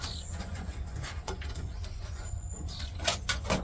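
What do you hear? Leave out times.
Knocks and scrapes of a wiring harness being handled and pushed along the bare sheet-metal floor pan and sill of a stripped 1972 Ford Ranchero.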